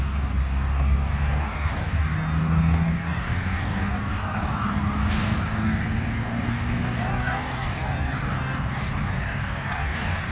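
Low, steady rumble of vehicle engines running at idle, their pitch drifting slightly. A short hiss comes about halfway through.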